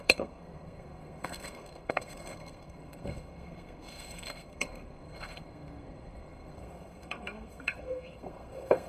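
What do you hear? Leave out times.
Dishes and cutlery clinking and knocking as pizza rolls are served from a metal baking tray onto plates.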